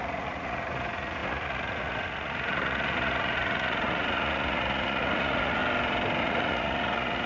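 Construction-site machinery running steadily, a droning whine with several held pitches that step up slightly about two and a half seconds in. It is heard through the narrow, dull sound of an early 16 mm film soundtrack.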